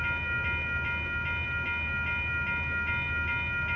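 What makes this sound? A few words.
crossing bell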